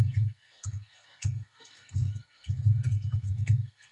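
Typing on a computer keyboard, keys clicking in short irregular runs with pauses between them, the longest run near the end, while a password is entered.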